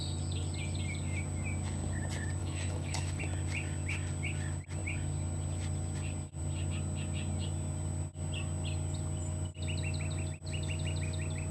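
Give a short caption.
Small birds chirping and tweeting repeatedly over a steady low hum.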